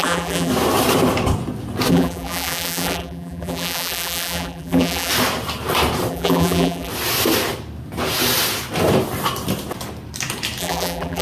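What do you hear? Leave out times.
Corrugated cardboard box lid being lowered and slid down over its box base: cardboard scraping and rubbing on cardboard in several swishes, with dull knocks as the lid is pressed into place.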